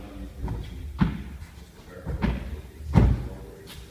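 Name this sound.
body impacts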